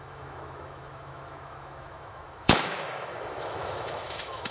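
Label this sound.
rifle shot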